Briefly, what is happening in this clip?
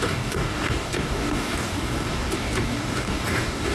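A spoon clinking and scraping against a stainless steel bowl while stirring yogurt into granola.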